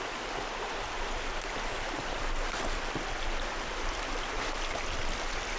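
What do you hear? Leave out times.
Shallow river water running steadily, with a few sharp clicks and splashes as an angler wades in to land a hooked trout.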